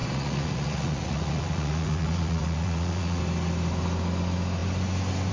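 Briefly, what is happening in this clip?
Light aircraft's piston engine and propeller running with a steady drone.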